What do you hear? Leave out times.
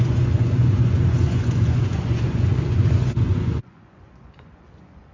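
Stir-fried pancit canton noodles sizzling in a hot pan as they are tossed with a spatula, with light scrapes and clicks over a steady low hum.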